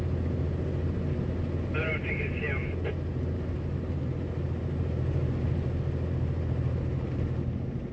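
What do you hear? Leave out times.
Truck engine and tyre noise heard from inside the cab while driving on a rough paved road.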